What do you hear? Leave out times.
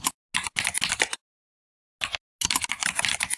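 Typing on a computer keyboard.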